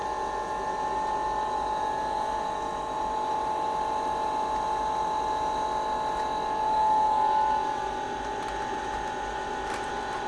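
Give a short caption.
Steady mechanical whine of a running machine, several held tones at once.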